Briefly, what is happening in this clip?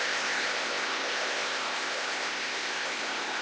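Steady, even rushing noise of outdoor ambience, with no separate events.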